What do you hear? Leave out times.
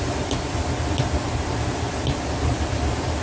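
Apple Pencil tip tapping on the iPad's glass screen, about six faint, sharp taps at uneven intervals, over a low steady hum.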